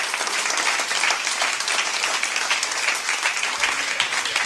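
Live audience applauding at the end of a tune: dense, steady clapping.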